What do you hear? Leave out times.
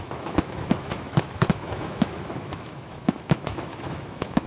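Aerial fireworks display by Scarsella Fireworks.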